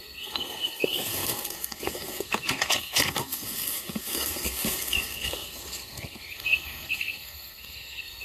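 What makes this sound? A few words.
rifle shot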